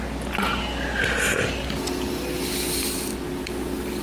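Small plastic kitchen items being handled: a sharp tap about half a second in, a few short scuffs, then a soft hiss near the three-second mark and a small tick. The sounds come from water being poured from a plastic water bottle into a little plastic cup of soda powder and the mix being stirred with a spoon.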